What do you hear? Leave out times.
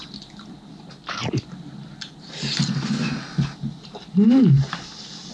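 Close-miked eating: a person slurping and chewing glass noodles and braised chicken, with wet mouth sounds and light clicks of chopsticks and spoon against the plastic container.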